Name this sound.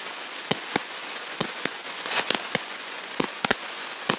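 audio glitch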